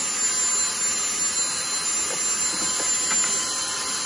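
Dyson cordless handheld vacuum running steadily, a constant rush of air with a thin motor whine, as its narrow nozzle sucks dust from a refrigerator's condenser coils.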